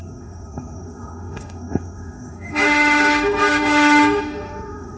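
Horn of a ZDM narrow-gauge diesel locomotive on the Kangra Valley Railway, sounding one blast of just under two seconds about halfway in.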